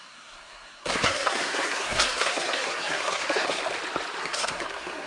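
Small rocky brook running and babbling over stones close by, starting abruptly about half a second in after a faint, quiet start, with a few low knocks in the water noise.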